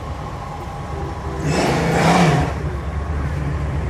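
Classic car's engine and exhaust rumbling at low cruising speed as it passes. About two seconds in there is a brief louder swell that rises and falls in pitch, like a short rev or the car going by close.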